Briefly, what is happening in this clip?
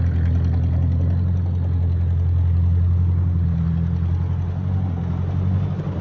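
1955 Ford 600 tractor's 33 hp four-cylinder gasoline engine running steadily at low speed as the tractor drives.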